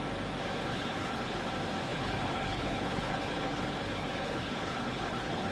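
Steady drone of factory machinery: an even rumble with a few steady high tones held above it.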